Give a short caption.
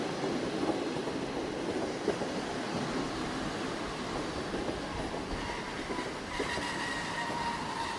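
Mumbai suburban local train running on the track, its wheels rattling and clacking in a dense rumble that gradually eases off.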